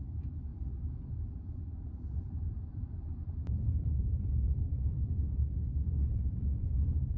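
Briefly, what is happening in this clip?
Road and engine noise heard inside a moving car: a loud, steady low rumble with a faint hum. It starts and stops abruptly a few times.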